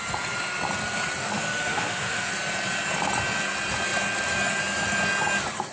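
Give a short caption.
Electric hand mixer with twin wire beaters whisking eggs and sugar in a glass bowl.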